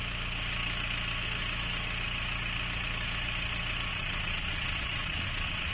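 Diesel engine of a miniature-railway locomotive running steadily with an even, low throb.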